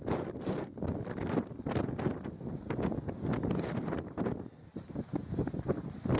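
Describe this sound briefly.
Strong, gusty wind buffeting the camera's microphone. It makes a continuous low rumble that keeps swelling and dropping.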